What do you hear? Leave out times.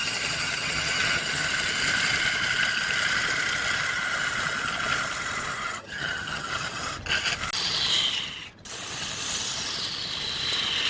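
Wood lathe spinning a large wooden blank while a turning tool cuts it: a steady, noisy, high-pitched screech with held tones that repeatedly slide downward in pitch, broken by several brief dropouts.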